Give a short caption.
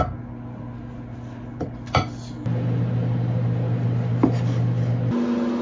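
Kitchen food-preparation handling sounds over a steady low hum.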